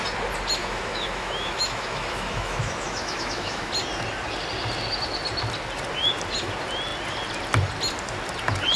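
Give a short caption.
Wild birds chirping and trilling over a steady outdoor background hiss, with a few soft knocks and taps scattered through.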